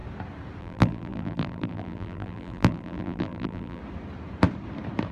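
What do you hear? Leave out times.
Distant aerial fireworks shells bursting.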